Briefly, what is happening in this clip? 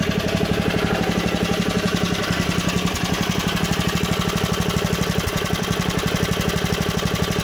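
Tecumseh HS-50 single-cylinder four-stroke mini-bike engine running steadily.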